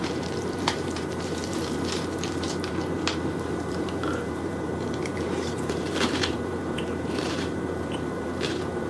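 A spoon clinking and scraping in a glass bowl of Trix cereal soaked in red wine, then a mouthful being chewed, with irregular crunches and wet squishes. A low steady room hum runs underneath.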